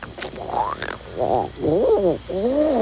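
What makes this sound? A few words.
creature voice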